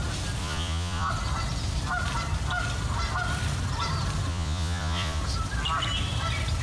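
Wild turkeys calling faintly: series of short yelping notes repeated throughout, over a steady low rumble.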